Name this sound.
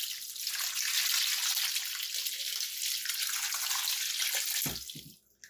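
pouring liquid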